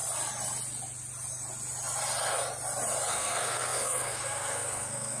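Pressure-washer wand spraying house siding: a steady hiss of water, over the steady hum of the pressure washer's engine.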